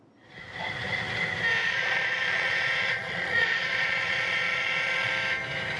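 Diesel locomotive horn sounding in long blasts over a low rumble of engine and wheels, starting about half a second in and breaking briefly twice.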